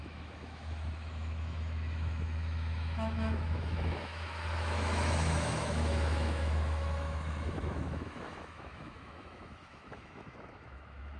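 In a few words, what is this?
truck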